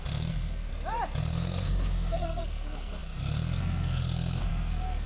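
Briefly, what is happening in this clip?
Diesel farm tractor engine labouring as it pulls a trailer along a dirt track.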